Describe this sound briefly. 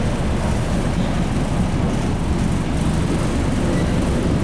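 Electric commuter train heard from inside the carriage: a steady, even running rumble of the moving train.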